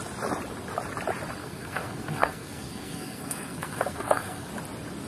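Short, irregular splashes and sloshes of water as a hooked giant snakehead (toman) thrashes at the surface close to the bank.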